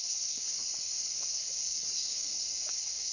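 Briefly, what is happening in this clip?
Steady, loud high-pitched chorus of insects, like crickets, running throughout, with faint scattered clicks.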